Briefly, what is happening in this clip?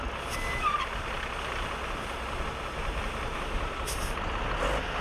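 Heavy diesel earthmoving machinery running with a steady engine rumble.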